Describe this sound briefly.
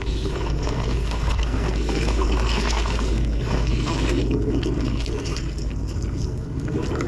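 Water sloshing around the legs of an angler wading in the shallows, over a steady low rumble.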